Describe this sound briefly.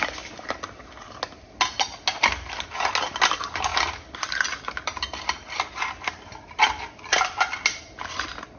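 Razor clam shells clattering and a metal skimmer clinking against the plate and pan as the clams are pushed into boiling water, with many irregular knocks and clicks.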